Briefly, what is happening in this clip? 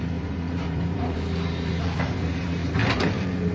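Hitachi hydraulic excavator's diesel engine running steadily while it loads sand and stones into the steel bed of an Isuzu Elf dump truck, with scattered knocks and clatters.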